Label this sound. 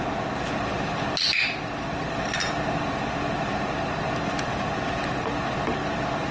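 clicks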